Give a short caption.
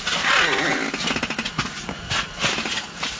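Nylon jacket fabric rustling and rubbing against the microphone.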